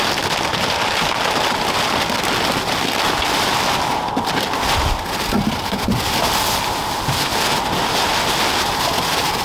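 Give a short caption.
Thin plastic masking sheet crinkling and rustling as it is pulled off a car body and bunched up by hand, a dense run of small crackles.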